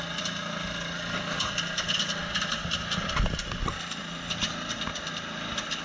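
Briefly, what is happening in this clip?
Hovercraft's two-stroke Rotax 277 engine and lift fan running steadily.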